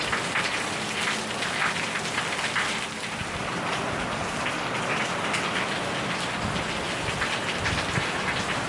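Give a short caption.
Steady heavy hurricane rain pouring down and pattering on surfaces.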